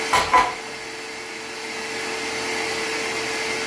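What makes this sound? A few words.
miter saw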